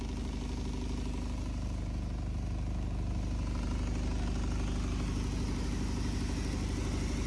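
Rock salt grinding machine running steadily, a constant low mechanical drone.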